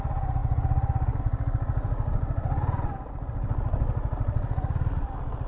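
Motorcycle engine running at low revs over a rough track, with a brief dip in loudness about three seconds in.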